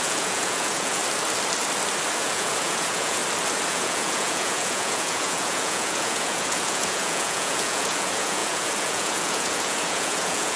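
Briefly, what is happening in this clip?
Steady rain: an even, unbroken hiss that holds the same level throughout.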